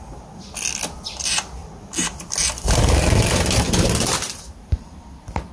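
Pet canary's wings flapping as it flies off, a loud rapid flutter lasting about a second and a half, with a few lighter rustles before it and a sharp click near the end.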